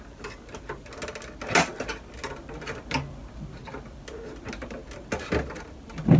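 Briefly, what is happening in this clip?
Irregular plastic clicks, snaps and knocks from a Samsung ML-1660 laser printer's plastic side cover as it is worked loose from its clips.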